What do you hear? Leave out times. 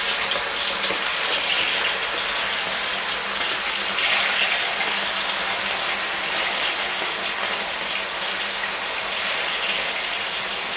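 Chicken pieces deep-frying in hot oil in an aluminium wok: a loud, steady sizzle that starts suddenly as the first pieces go in.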